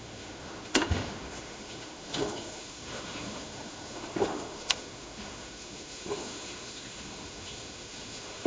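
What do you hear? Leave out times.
Sauce-basted chicken skewers sizzling on a hot charcoal grill: a steady hiss.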